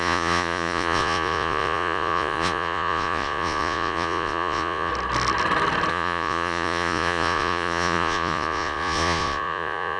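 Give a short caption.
1999 Honda Fourtrax 300 ATV's single-cylinder four-stroke engine running while riding a rough dirt trail, with frequent knocks and rattles from the machine over roots and ruts.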